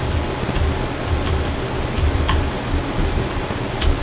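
A few faint, irregularly spaced clicks over a steady low rumble of room noise.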